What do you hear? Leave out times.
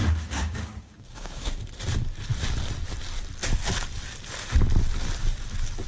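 Hand meat saw cutting through a moose's rib bones in quick, steady back-and-forth strokes.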